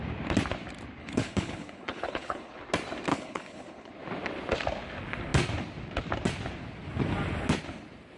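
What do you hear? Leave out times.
Aerial fireworks shells bursting in quick, irregular succession.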